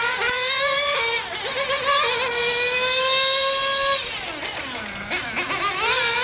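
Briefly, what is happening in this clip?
Kyosho Inferno GT3 nitro RC car's small glow-fuel engine running at high revs, a high-pitched whine that climbs and falls over and over as the throttle is opened and let off.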